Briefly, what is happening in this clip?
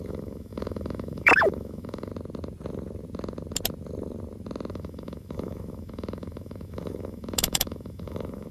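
Tabby-and-white cat purring steadily, close to the microphone.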